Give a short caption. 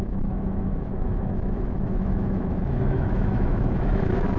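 Loud cinematic sound-design build.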